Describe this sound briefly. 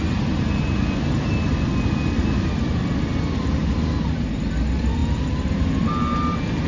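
Heavy diesel engines of a wheel loader and excavators running, their pitch rising and falling with the work.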